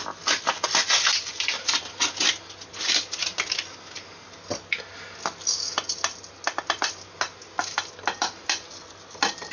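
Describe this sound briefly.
A run of short clicks, scrapes and taps as a container of grated Parmesan cheese is opened and the cheese poured out.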